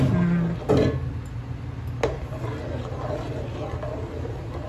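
Long metal ladle stirring curry in an aluminium pot, knocking sharply against the pot twice, about one second and two seconds in.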